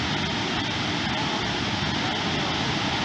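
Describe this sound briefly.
Steady rushing of floodwater pouring through a dam's open spillway crest gates.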